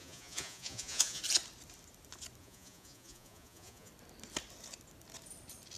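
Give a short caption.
Pokémon trading cards being flipped through by hand: faint slides and light flicks of card stock against card.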